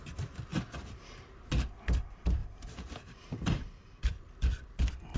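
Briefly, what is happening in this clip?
A small wooden box being knocked by hand into a hole cut in the wall.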